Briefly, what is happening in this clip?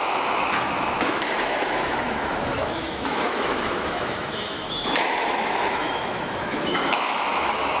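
Squash rally.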